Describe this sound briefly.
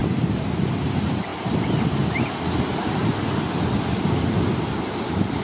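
Waves breaking and washing up over a shallow beach, with wind buffeting the microphone in an uneven low rumble.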